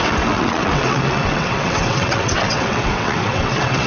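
A steady low rumble like a running vehicle, with a few sharp clicks and light rustles from a boxed power tool and its packaging being handled and opened.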